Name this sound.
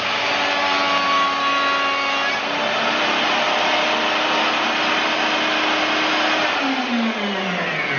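table router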